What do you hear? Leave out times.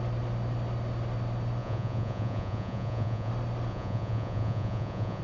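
Cessna 182's engine and propeller droning steadily in cruise, heard inside the cabin as an even, low hum.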